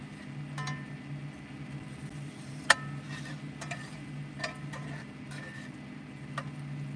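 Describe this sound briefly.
Vegetables frying in a cast-iron skillet, stirred and scraped with a metal spatula: irregular clicks and scrapes of metal on the pan, some ringing briefly, over a steady low hum.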